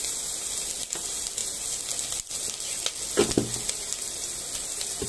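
Onions, green chillies and garlic paste sizzling steadily in hot oil in an aluminium pressure cooker, with a few light clicks of a steel spoon against the pot.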